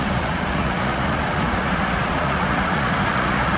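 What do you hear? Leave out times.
Long container freight train rolling past.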